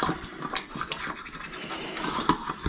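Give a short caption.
Well-seasoned baking pans being rubbed with cooking oil by hand.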